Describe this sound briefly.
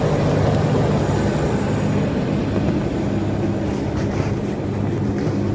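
Jeep Wrangler's engine idling with a steady low hum.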